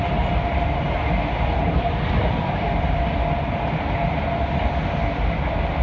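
Passenger train running at speed, heard from inside the carriage: a steady rumble and rush of wheels on track with a faint steady whine.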